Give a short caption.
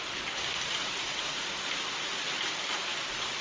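Steady rain falling, a constant hiss with many distinct single drop hits on a surface.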